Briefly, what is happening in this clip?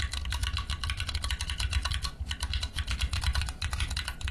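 Fast touch-typing on a Planck 40% ortholinear mechanical keyboard: a rapid, steady stream of keystroke clacks at about 72 words a minute, with a couple of brief pauses.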